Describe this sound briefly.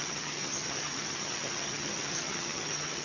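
Steady rush of a shallow stream's rapids running over rocks.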